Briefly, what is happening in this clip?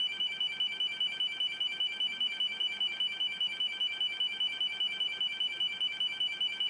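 Hanwei BX616 portable four-gas detector sounding its gas alarm.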